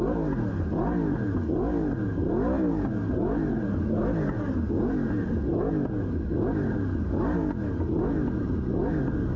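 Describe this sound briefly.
Sport bike engine revving up and down over and over in short throttle blips at low road speed.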